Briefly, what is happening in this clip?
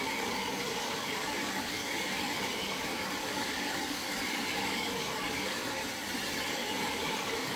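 Hair dryer blowing steadily at a constant speed.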